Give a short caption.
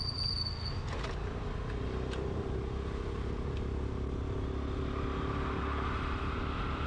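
Motorcycle engine running steadily while riding along a road, with constant wind and road noise on the microphone.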